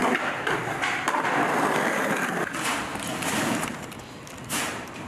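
Skateboard wheels rolling on concrete, with several sharp clacks of the board; the loudest comes about a second in. The rolling sound quietens near the end, with one more clack.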